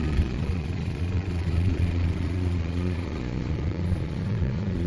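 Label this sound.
lawn mower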